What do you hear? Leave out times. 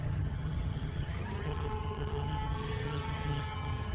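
E-flite Edge 540QQ RC plane's small 3S electric motor and propeller whining as it flies overhead.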